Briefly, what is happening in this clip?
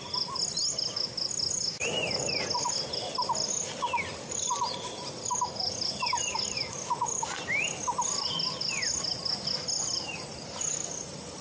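Forest ambience: insects shrilling steadily and chirping in fast pulsed trains, with birds calling in short falling notes throughout.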